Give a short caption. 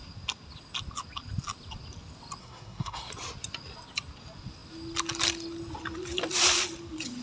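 A man eating roast duck up close: chewing and lip-smacking with many small wet mouth clicks.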